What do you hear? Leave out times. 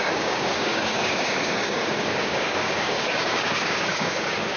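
Empty coke cars of a freight train rolling past close by.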